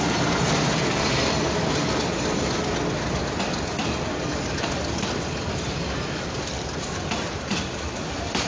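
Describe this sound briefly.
Bangladesh Railway passenger train passing close by.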